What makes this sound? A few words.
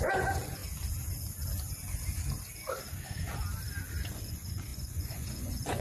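dog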